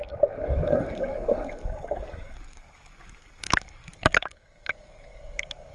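Muffled bubbling and churning water heard through an underwater camera as a snorkeler swims through bubbles. About two seconds in it drops quieter as the camera breaks the surface, with a few sharp splashes, and the underwater bubbling returns near the end.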